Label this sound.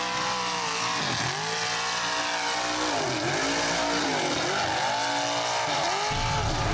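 truck engine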